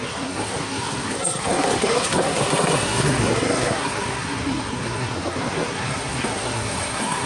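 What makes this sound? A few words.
bus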